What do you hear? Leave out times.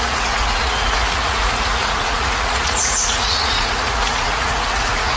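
Steady rain falling, an even hiss throughout.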